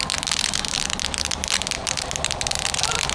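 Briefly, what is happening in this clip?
Ground firework fountain spraying sparks, with dense, continuous crackling over a steady hiss.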